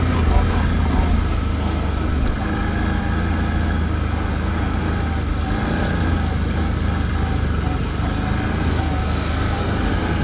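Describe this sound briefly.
Can-Am Outlander ATV engine running as it rides a dirt trail, its note shifting with the throttle.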